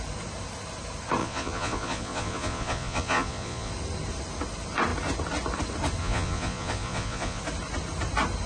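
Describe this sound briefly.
Chef's knife striking a plastic chopping board while dicing carrots.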